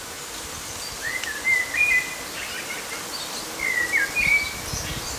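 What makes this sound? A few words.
bird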